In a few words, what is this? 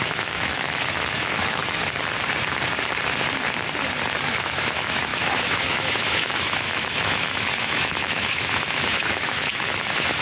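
rain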